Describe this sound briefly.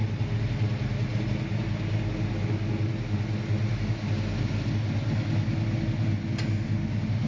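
Ford 429 Cobra Jet V8 idling, a low, steady idle with an even pitch throughout.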